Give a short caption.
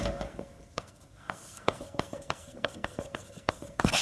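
Chalk writing on a blackboard: a run of short sharp taps and scrapes as letters are chalked.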